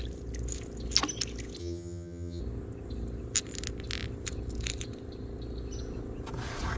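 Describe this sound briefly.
Scattered clicks and light scrapes from handling a baitcasting rod and reel, over a steady low hum.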